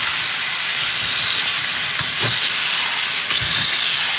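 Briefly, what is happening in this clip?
Kitchen tap water running in a steady rush onto boiled soba noodles in a bamboo strainer over a stainless steel sink, while a hand rubs the noodles under the stream to wash off their sticky starch.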